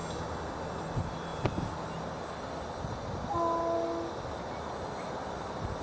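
Gusty wind on the microphone with the faint drone of an E-flite PT-19 electric park-flyer's motor and propeller overhead. About three seconds in, a horn sounds once, a steady tone lasting under a second.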